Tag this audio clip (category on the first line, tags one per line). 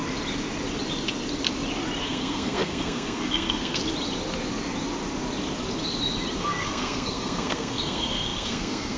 Soundscapes > Nature
raspberry-pi
nature
data-to-sound
alice-holt-forest
field-recording
Dendrophone
modified-soundscape
soundscape
sound-installation
weather-data
natural-soundscape
artistic-intervention
phenological-recording